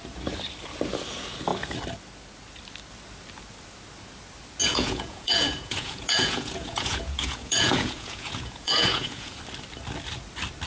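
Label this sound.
knife cutting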